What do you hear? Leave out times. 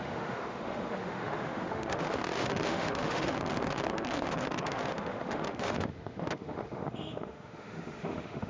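Heavy wind rushing and buffeting on the microphone of a phone held out on a moving two-wheeler at highway speed, with road noise underneath and knocks from the phone being handled.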